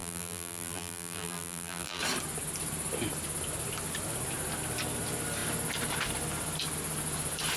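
Steady high-pitched chorus of insects, with a few scattered light clicks and knocks, the loudest about one and a half seconds in.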